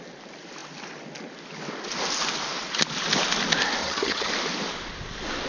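Small waves washing up on a shell-and-pebble beach, with crunches on the stones and wind on the microphone; the wash and crunching swell about two seconds in.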